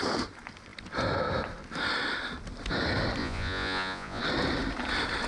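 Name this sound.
breathing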